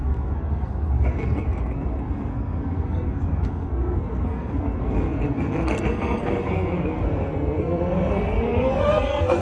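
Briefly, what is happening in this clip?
A car engine accelerating.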